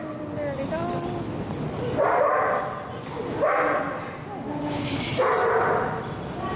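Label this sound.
dog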